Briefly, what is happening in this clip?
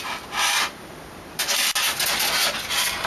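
Hand shaping of a foam block with a Surform rasp.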